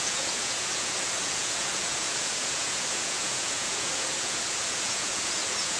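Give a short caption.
Waterfall rushing: a steady, unbroken roar of falling water.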